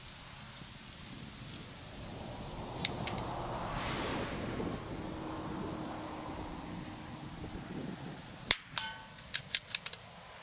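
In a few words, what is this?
rifle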